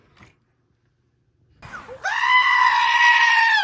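A goat letting out one long, loud bleat about two seconds in, held for about a second and a half and cutting off suddenly.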